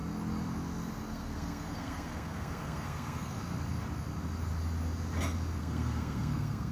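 Steady low engine-like rumble, with a single sharp metallic click about five and a half seconds in.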